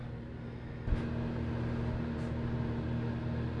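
A steady low mechanical hum from a running motor, which steps up slightly after a faint click about a second in.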